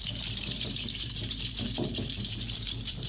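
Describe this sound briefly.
Haida dance rattles shaken steadily in time with a dancer's movements: a continuous, dense, even rattling.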